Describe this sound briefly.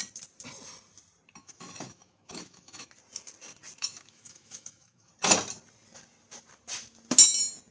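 Scattered metal clinks and knocks as a brake caliper and hand tools are handled and fitted back onto a car's front wheel hub.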